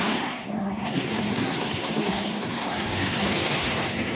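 Small sea waves washing and splashing at the shoreline, with a low steady hum of a distant motorboat engine underneath.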